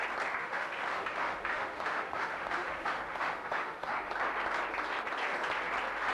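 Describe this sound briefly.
Steady applause from a small audience, many hands clapping.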